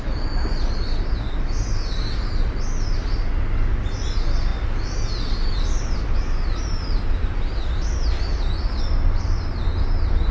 tea house, Shoseien, Kyoto - still
gardens sonority
tea house above still water
red pail, full of rain
it will start again soon enough
Kyōto-fu, Japan, 31 October